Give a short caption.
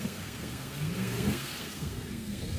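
A vehicle engine running, rising and falling in pitch several times, over the steady hiss of freezing rain falling on the truck and pavement.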